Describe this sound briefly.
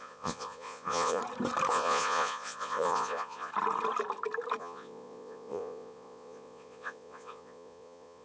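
Water splashing, sloshing and gurgling right at a camera held at the surface.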